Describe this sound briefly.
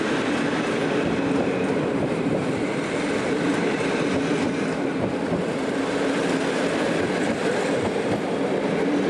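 Passenger coaches rolling past close by on the rails, with steady wheel-on-rail noise.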